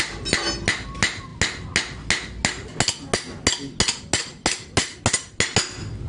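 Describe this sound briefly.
Hand hammer forging a hot leaf-spring steel cleaver blade on a round steel post anvil.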